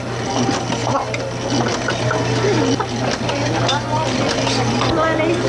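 Busy deli-counter clatter: scattered clinks and knocks of dishes and utensils over background voices and a steady low hum.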